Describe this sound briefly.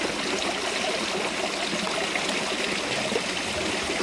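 Steady rushing noise like running water, unchanging throughout.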